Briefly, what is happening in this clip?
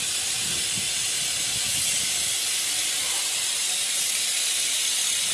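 Small CNC router's spindle running with a steady whine and hiss while it taps threaded holes in a metal bar.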